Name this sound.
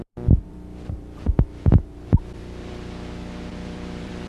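electrical hum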